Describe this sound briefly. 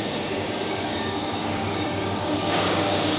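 Automated welding gantry at work: a steady roar and hum with hissing, plausibly from pulsed MIG welding at high current.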